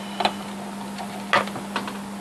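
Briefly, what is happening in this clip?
A small plastic power plug being fumbled onto a circuit board's pin connector.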